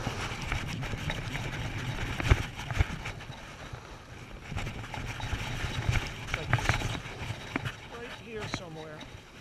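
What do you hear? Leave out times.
A conventional fishing reel being cranked steadily against a hooked stingray, with irregular small clicks from the reel. Wind rumbles on the microphone and surf washes on the beach under it.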